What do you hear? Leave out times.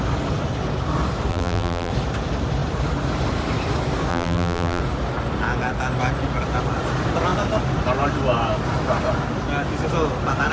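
Steady engine and road drone of a rear-engined Scania K360iB coach cruising at highway speed, heard from inside the front of the cabin.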